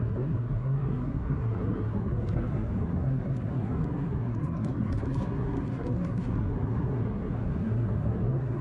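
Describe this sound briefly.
Steady road noise of a car driving at highway speed, heard from inside the cabin: a loud, even low drone with rushing noise over it.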